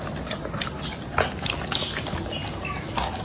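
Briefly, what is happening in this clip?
Dog chewing raw meat and bone: wet chewing with many quick, irregular crunches and clicks.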